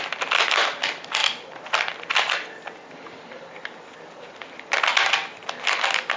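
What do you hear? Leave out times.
Plastic 3x3 Rubik's cube being turned by hand.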